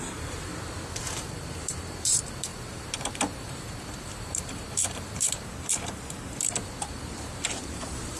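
Car battery's negative terminal clamp being refitted and tightened on its post: a series of short metallic clicks and scrapes, mostly high-pitched, starting about one and a half seconds in.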